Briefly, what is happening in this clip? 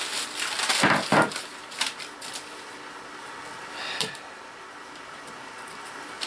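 Cardboard and paper packaging rustling and crinkling as a box is unpacked, with scattered clicks and knocks.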